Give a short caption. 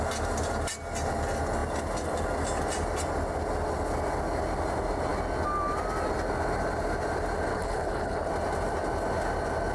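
Diesel-electric locomotives running steadily close by, among them a Belt Railway of Chicago SD38-2 with its 16-cylinder EMD 645 engine, while the train of covered hoppers rolls slowly on the rails.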